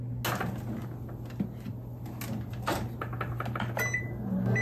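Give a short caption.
Toshiba microwave oven being worked: clicks and taps of its door and buttons.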